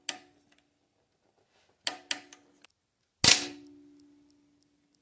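Torque wrench on the 2.4 Ecotec's cam sprocket bolts giving a few sharp metallic clicks. The loudest comes about three and a half seconds in and rings on for about a second, the wrench reaching its set torque of 63 ft-lb.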